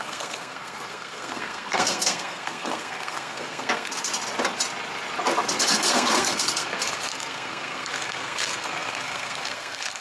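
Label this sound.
metal clanking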